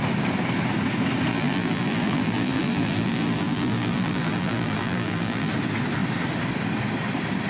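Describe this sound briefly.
Flatcars of an empty continuous welded rail train rolling past on the track: a steady rumble of wheels on rail.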